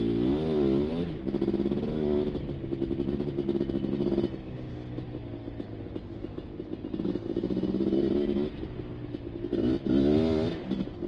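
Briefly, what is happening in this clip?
Suzuki LT500R Quadzilla quad's 500 cc two-stroke single-cylinder engine running under way, its revs rising and falling again and again as the throttle is worked.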